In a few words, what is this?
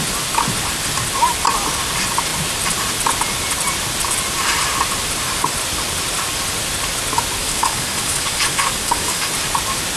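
tennis racket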